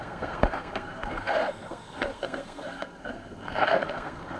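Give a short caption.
Muffled underwater sound through a camera housing on a scuba dive.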